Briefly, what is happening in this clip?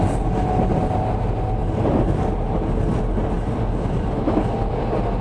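JR Kyushu 813 series electric train running, heard from just behind the driver's cab.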